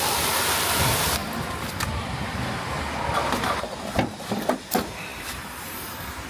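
Motor vehicle running with steady road noise that cuts off about one and a half seconds in, followed by quieter surroundings with a few sharp knocks and clicks.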